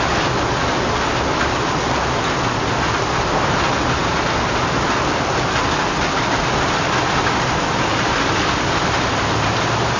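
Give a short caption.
Steady, even hiss of background noise with no distinct strokes or events.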